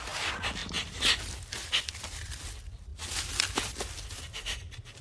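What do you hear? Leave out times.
An animal scrabbling and digging in its burrow: irregular short scrapes and scuffles of earth and snow, with a few sharp clicks.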